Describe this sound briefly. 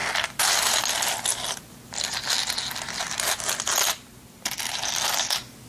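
Seashells being handled, clicking and scraping against one another.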